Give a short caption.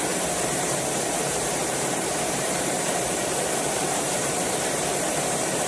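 Steady jet fighter cockpit noise: engine and rushing air in a constant, unbroken roar with a strong hiss.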